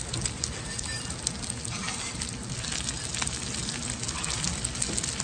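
Fried rice with chives and onion sizzling on a hot cast-iron griddle pan: a steady hiss with many small crackles.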